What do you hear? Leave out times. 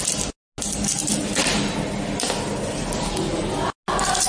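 Small magnet balls clicking and ticking as they snap together and roll against each other under the fingers, in quick irregular clusters of sharp clicks.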